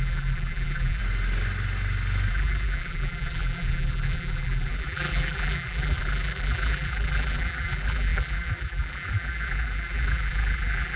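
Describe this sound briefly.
Small single-seat dirt racer's engine running steadily, heard from the driver's seat.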